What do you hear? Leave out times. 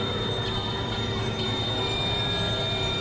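Dense experimental noise-and-drone collage of several tracks layered at once: a steady high whistling tone over a thick low drone, with pitches sliding slowly up and down through the mix at a constant loudness.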